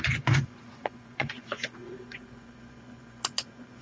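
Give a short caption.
Computer keyboard typing in scattered keystrokes and short bursts.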